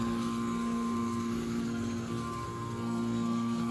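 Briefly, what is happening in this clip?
Hydraulic metal baler's power unit, an electric motor driving the hydraulic pump, running with a steady hum.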